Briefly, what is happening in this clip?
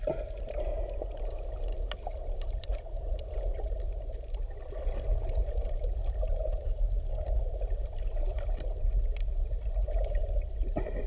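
Underwater ambience heard through a camera held under the sea: a muffled, steady water rush with a low rumble and scattered sharp clicks.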